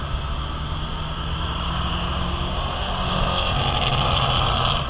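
Distant drag-racing car engine at the far end of the strip, growing louder and then cutting off sharply about four and a half seconds in. A steady high-pitched drone runs underneath.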